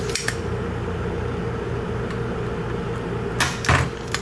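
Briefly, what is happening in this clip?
Small metal tools clicking and tapping against a circuit board while stepper motors are desoldered and pried off. The sharp clicks come irregularly.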